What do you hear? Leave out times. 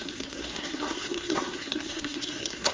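Water pouring steadily from a drain hose into a plastic bucket as an electric water heater is drained.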